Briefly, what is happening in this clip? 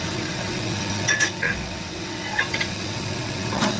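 Lathe running with a steady low hum while a hand-held tool scrapes and cuts the spinning copper goblet blank, throwing off turnings, with scattered sharp clicks and knocks of metal on metal.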